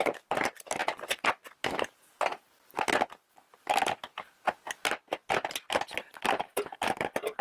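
Makeup brushes being dropped one after another into a clear acrylic brush holder: a run of irregular light clicks and clatters as the brush handles knock against the acrylic and against each other.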